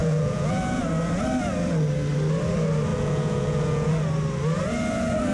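An FPV mini quadcopter's brushless motors and propellers whine loudly, heard from its own onboard camera. The pitch swings up and down several times as the throttle changes while it flies.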